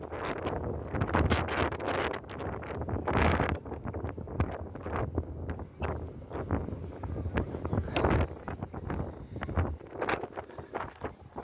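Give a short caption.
Wind buffeting the microphone in uneven gusts on the open deck of a moving ferry.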